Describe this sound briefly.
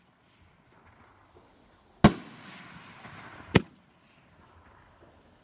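A 'Migraine' 9-shot, three-inch 500-gram fireworks finale cake firing shell after shell.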